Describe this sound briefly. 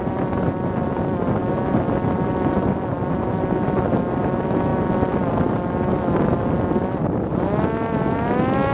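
Parrot Disco fixed-wing drone's electric motor and pusher propeller buzzing in flight, with wind rushing over the onboard camera.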